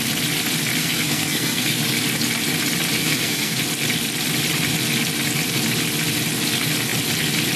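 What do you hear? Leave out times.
Whole round scad (galunggong) shallow-frying in hot oil in a pan: a steady, even sizzle.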